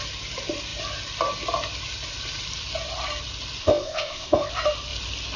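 Wooden spatula scraping and knocking against a non-stick frying pan as the fried chicken tikka pieces are pushed out into a pot, over a steady sizzle of the masala frying. About eight short knocks come at uneven intervals.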